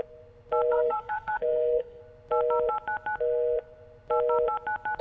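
Telephone keypad dialing tones: quick runs of short beeps, each run followed by a steady two-note tone of about half a second, the pattern repeating about every two seconds, three times over.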